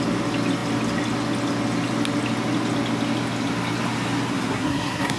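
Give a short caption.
Saltwater reef tank's system running: a steady trickle and rush of moving water with a low, steady hum from the return pump.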